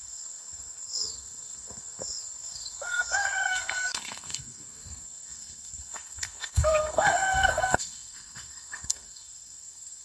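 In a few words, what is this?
rooster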